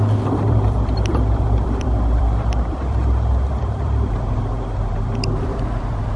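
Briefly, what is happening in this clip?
Small gas engine of a garden tiller running steadily, its low note shifting a couple of times, with a few faint clicks.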